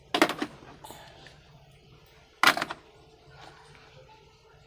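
Two short knocks about two seconds apart, as muddy plastic toy vehicles are dropped into a bucket.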